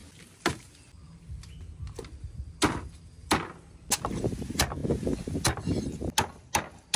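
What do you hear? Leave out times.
A heavy cleaver chopping raw chicken on a thick wooden chopping block.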